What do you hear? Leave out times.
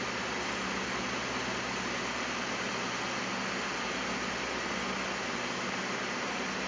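Douglas DC-7's Wright R-3350 radial piston engines and propellers running steadily in flight, heard from inside the aircraft as a loud, constant drone with a low propeller hum.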